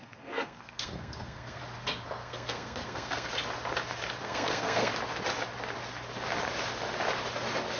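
Nylon puffer jacket rustling as it is pulled on and shrugged into, with zipper handling near the end.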